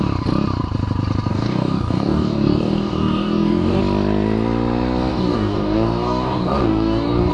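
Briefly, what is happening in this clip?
YCF pit bike's single-cylinder four-stroke engine running under way, its pitch rising and falling again and again as the throttle opens and closes.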